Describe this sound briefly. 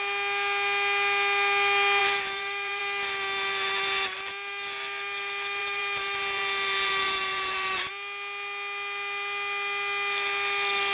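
Dremel Stylus cordless rotary tool running at a steady high whine while its cut-off wheel grinds through a thin metal rod.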